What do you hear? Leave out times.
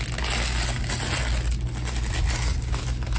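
Small plastic bag of LEGO pieces being handled and opened.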